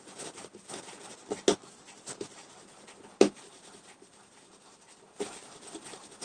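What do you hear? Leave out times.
Hands rolling yeast dough into a rope on a board: faint rubbing, with a few short soft knocks scattered through it as the hands land and lift.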